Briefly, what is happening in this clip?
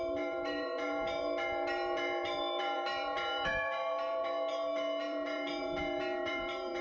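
Orthodox church bells ringing in a continuous peal, several bells of different pitch struck in quick, repeated strokes that overlap into a steady wash of ringing tones.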